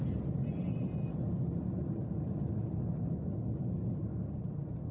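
A car driving at speed: a steady low rumble of road and engine noise heard from inside the moving car.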